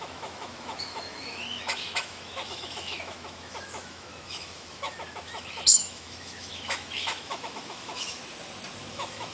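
Small wild birds chirping and calling in short, scattered notes, with one loud, sharp, high note about five and a half seconds in.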